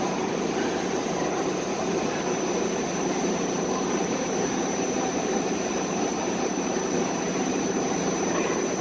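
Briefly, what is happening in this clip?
Steady mechanical drone and hiss with a thin, high steady whine above it, unchanging throughout.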